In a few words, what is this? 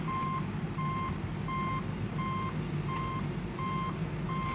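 reversing alarm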